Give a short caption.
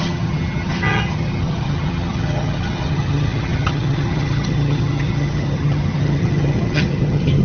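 A vehicle engine idling with a steady low hum.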